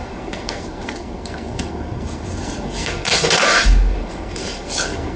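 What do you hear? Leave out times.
A deck of oracle cards being shuffled and drawn by hand, with three short bursts of shuffling.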